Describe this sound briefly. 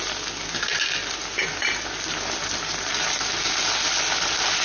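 Ginger-garlic paste and sliced onions sizzling in hot oil in a non-stick kadai, stirred and scraped with a wooden spatula.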